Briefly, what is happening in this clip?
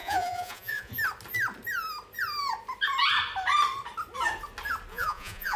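Young poodle-type puppies whining and yelping, a rapid string of short high cries that mostly fall in pitch.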